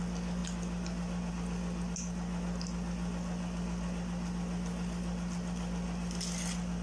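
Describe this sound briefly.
A steady low hum, with faint scattered clicks and soft squishy chewing of someone eating a hash brown with her mouth closed.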